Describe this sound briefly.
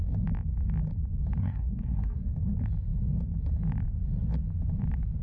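Wind buffeting the microphone of a bike-mounted camera and road rumble from a bicycle riding uphill, a dense steady low rumble.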